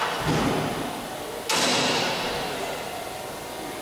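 Short bursts from a hand-held air tool working on the aluminium door-frame skin, each starting sharply and tailing off. There is a small one about half a second in and a louder one just under two seconds in.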